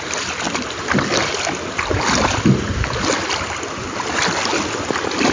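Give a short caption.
Shallow river water splashing and sloshing around wading legs, with short irregular splashes over a steady rush of flowing water.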